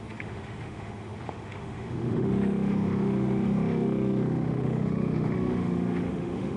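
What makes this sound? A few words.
vehicle engine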